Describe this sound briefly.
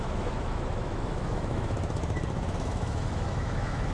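Riding noise on a Honda Click 125 scooter in traffic: a steady low rumble of wind and engine on the microphone, with other road vehicles around.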